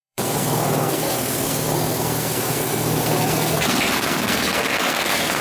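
Homemade drum sander running: a sandpaper-wrapped drum belt-driven by a 3/4 HP electric motor, starting abruptly with a steady hum. About three and a half seconds in, a rough grinding hiss joins as a board is fed against the spinning sandpaper.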